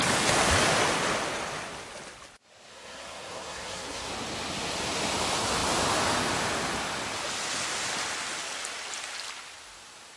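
Ocean waves washing in and receding: one wave fades out and is cut off abruptly about two and a half seconds in, then a second wave swells and slowly dies away.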